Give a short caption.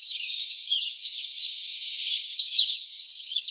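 Wild birds chirping and calling around a seed feeder: a steady scatter of short, high chirps, thin and faint.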